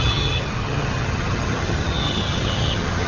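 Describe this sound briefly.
TVS Ntorq 125 scooter running on the road and picking up speed, with a steady low rumble of engine and wind on the microphone. Short horn beeps from surrounding traffic sound several times over it.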